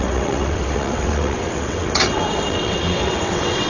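Canon DSLR shutter closing with a single short click about two seconds in, ending an 8-second exposure, over a low steady background hum. Faint steady high tones follow the click.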